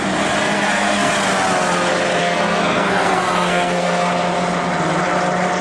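Chevrolet Cruze cup race cars running on the circuit, several engine notes gliding up and down over one another, over a steady low hum.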